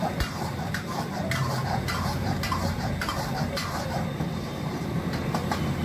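Metal spoon scraping and clinking against a frying pan about twice a second as fried chicken is stirred and cooked down in a thick gravy over a high gas flame, with the gravy sizzling underneath.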